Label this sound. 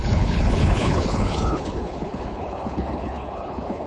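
steam train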